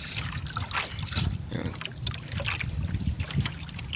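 Small waves lapping and splashing irregularly against the side of a small outrigger boat's hull, over a low rumble.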